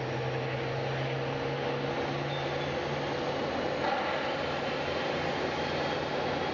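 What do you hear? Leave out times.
Airliner engines running loud and steady.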